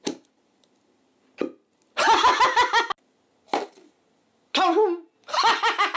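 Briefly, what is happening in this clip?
A man's voice in short bursts of rapid, bouncing laughter-like syllables.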